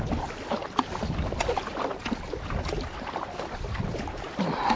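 Paddle strokes from a surfski: blades dipping and pulling through choppy lake water with irregular splashes and drips, over a low rumble of wind on the microphone. The sound cuts out briefly at the very end.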